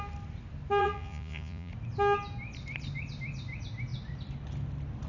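Truck horn sounding in short, identical honks, three times about a second apart, as its alarm goes off. A run of short rising chirps follows about two and a half seconds in.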